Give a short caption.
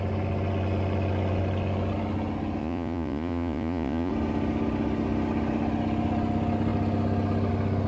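M35A2 military truck's turbocharged multifuel inline-six diesel engine running steadily, heard at its vertical exhaust stack.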